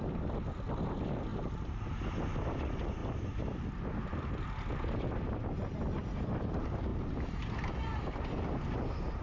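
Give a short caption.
Wind buffeting the microphone of a bicycle-mounted camera riding at about 22 to 24 mph in a road-race pack: a loud, steady rumble with no let-up.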